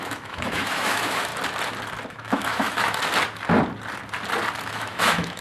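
Clear plastic wrapping crinkling and rustling as it is pulled off a projector, with two louder, sharper rustles later on.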